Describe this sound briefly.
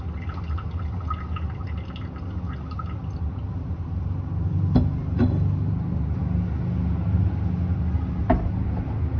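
Liquid trickling and dripping from an upturned glass tea kettle into a glass carafe in a slow, thin pour.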